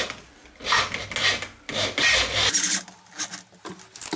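A drill bit cutting into an old press-fit ball oiler to drill it out. It makes a few short rasping cuts, then from near three seconds a steadier low hum with fast chattering clicks.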